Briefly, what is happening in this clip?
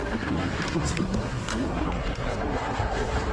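Wind buffeting the microphone of a mountain bike ridden fast down a dirt freeride trail, over the noise of the tyres and the bike rattling beneath it.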